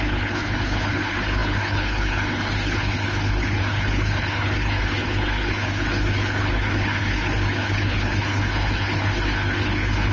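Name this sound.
aquarium equipment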